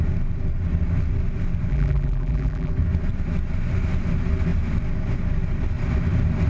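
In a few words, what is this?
car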